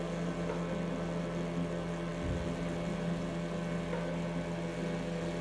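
Yamaha Enduro 15 two-stroke outboard motor running steadily at speed, with the rush of water from the wake.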